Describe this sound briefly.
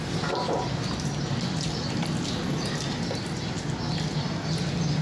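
A spoon stirring and scraping vermicelli custard that is thickening in an aluminium pan, over a steady low hum.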